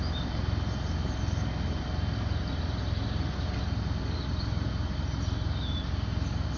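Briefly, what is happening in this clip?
Steady low wind rumble on the microphone, with scattered short bird chirps.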